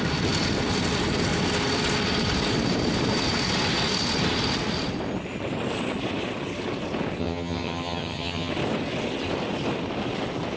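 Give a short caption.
ÖBB passenger train running at speed, heard from an open coach window: rolling noise with scattered knocks from the wheels on the track.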